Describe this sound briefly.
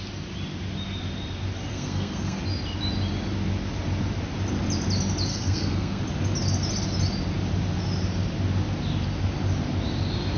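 Small birds chirping on and off over a steady low hum.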